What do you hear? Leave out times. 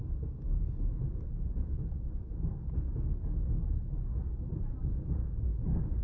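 Steady low rumble inside a moving electric commuter train's carriage, with a few short knocks.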